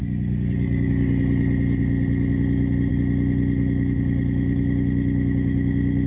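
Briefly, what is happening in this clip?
Ford 3.5L EcoBoost twin-turbo V6 idling, heard at the exhaust tips.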